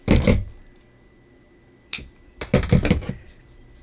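Hands handling a crocheted piece and a metal yarn needle close to the microphone: two short rustling bursts and one sharp click about two seconds in.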